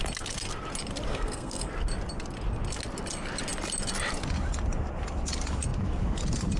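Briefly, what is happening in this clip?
A trad climbing rack of carabiners and cams clinking and jangling on a harness in many small metallic clicks as the climber moves and handles the rope at the anchor, over a steady low rumble.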